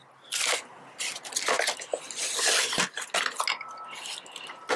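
Weakly glued motor mount being wiggled and pulled out of a foam RC plane fuselage: several short scraping, tearing noises, one longer one midway, as the glue bond breaks and the mount comes free of the foam.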